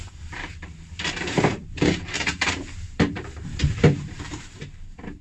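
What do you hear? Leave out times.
Cabin noise inside a moving gondola lift.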